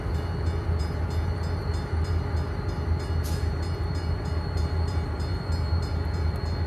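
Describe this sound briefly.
Diesel-electric locomotives idling at a standstill.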